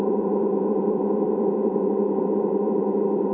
Bartlett, CA, USA - Owl Hooting Near Aeolian Harp
Metabolic Studio Sonic Division Archives:
Recording of a hooting owl inside abandoned factory next to a large silo turned into an Aeolian Harp. Background droning tones are the harp itself which is a series of metal strings running along side the outside of silo. Two microphones are placed near the owl nest and near the aeolian harp/silo
California, United States, 15 June, 02:00